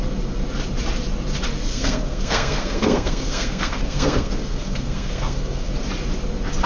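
Scissors snipping a plastic drinking straw: a few separate short snips and clicks over a steady background hum.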